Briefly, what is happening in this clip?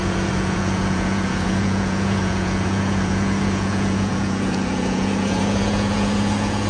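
Peterbilt 379 semi-truck's diesel engine heard from inside the cab while driving.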